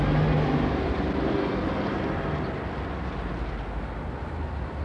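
City street traffic noise, with a nearby vehicle engine's low hum that is loudest at the start and fades away over the first few seconds.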